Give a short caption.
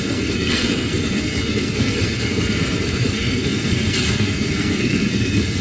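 Muffled, steady low rumble of a train running, with a few faint clicks spread through it.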